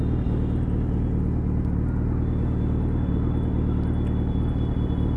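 Suzuki Hayabusa's inline-four engine running steadily at an even, low pitch, with no revving.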